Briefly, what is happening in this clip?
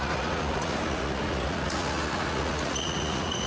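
Badminton rally.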